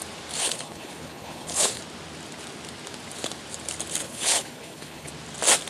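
Boots stepping slowly through dry fallen leaves, several crunching footfalls at uneven intervals with the loudest near the end. The broken cadence is the woods-walking step, meant to sound like a deer walking rather than a person.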